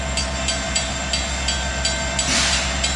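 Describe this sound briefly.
Freight train's diesel locomotives running at a distance, a steady low hum, while a grade-crossing bell rings on in an even, fast rhythm.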